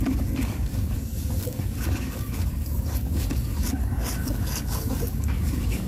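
Puppies eating and jostling with their heads in a plastic container: scattered small clicks and knocks of chewing and of the container, over a low steady rumble.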